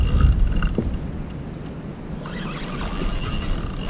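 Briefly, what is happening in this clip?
Spinning reel cranked in two spells, its gears whirring with a thin steady whine, as line is wound in against a hooked fish. Low rumble from wind and handling underneath.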